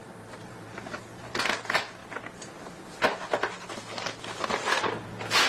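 Several sharp clacks and rustles of things being handled, the longest a swish near the end, over a steady low hum.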